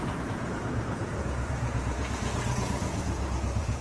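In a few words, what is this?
engine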